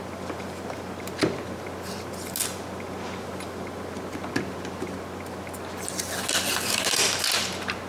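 Light clicks and handling noise from small iPhone 11 screen parts being picked up and fitted, with a few isolated clicks at first, then a denser run of clicks and rustling about six to seven seconds in.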